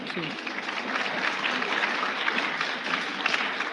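Audience in a hall applauding steadily, a dense patter of many hands clapping, with a few voices heard over it.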